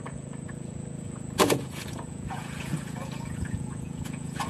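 A motor running steadily with a low hum, with a small click at the start and one sharp knock about one and a half seconds in.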